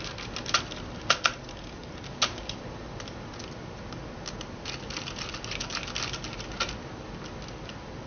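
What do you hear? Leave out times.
Small precision screwdriver tightening the screws of a laptop's drive-retaining bracket: a string of light, irregular clicks and ticks.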